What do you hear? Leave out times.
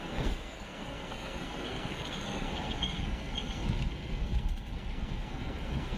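Motor vehicle moving slowly along a rough lane.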